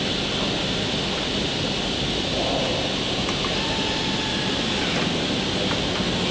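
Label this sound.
ventilation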